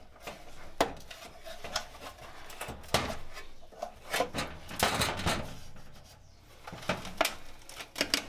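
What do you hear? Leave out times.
Irregular metallic clanks, clicks and scrapes as the original heater box of a 1979 Classic Mini is taken apart by hand, its steel casing knocking on a metal bench.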